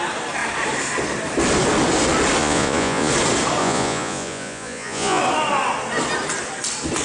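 Impacts in a wrestling ring: a sudden loud crash about one and a half seconds in that runs on for a couple of seconds, then a few sharp smacks near the end, with voices calling out between them.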